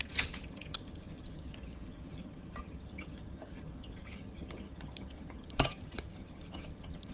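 Metal fork clinking and scraping on a ceramic plate while twirling creamy spaghetti, in scattered light clicks, with one sharp clink about five and a half seconds in.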